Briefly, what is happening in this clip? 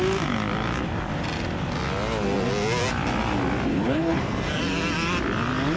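Dirt bike engine revving hard and easing off again and again as the rider works the throttle through turns and jumps.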